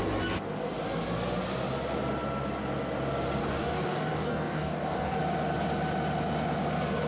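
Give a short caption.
A freight train passes close by: the EMD diesel locomotive's engine runs steadily under load while wheels click over rail joints and the cars roll past.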